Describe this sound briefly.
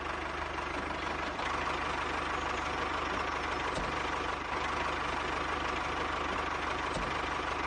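Small electric motor of a homemade toy tractor running steadily as it drives along: a continuous buzzing drone, with a few sharp clicks along the way.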